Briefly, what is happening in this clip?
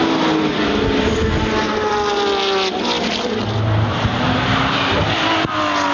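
Historic race car engines, a Porsche 935 and a BMW M1, on the overrun as the drivers lift off the throttle.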